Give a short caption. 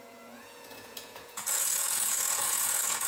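KitchenAid electric hand mixer running with a steady whine.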